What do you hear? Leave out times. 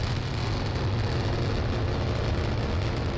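SpaceX Starship SN10's three Raptor engines firing during ascent.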